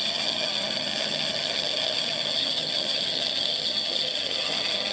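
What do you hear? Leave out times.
CNC router spindle running at high speed while cutting a high-density polyethylene sheet: a steady high-pitched whine over the noise of the cut.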